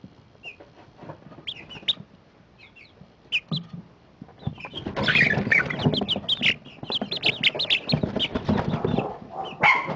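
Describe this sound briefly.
A brooder full of 40-day-old chicks peeping, with many short high chirps.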